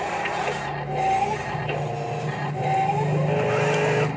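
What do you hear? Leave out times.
Remote-control Huina toy wheel loader driving over dirt, its motors and gears whirring steadily.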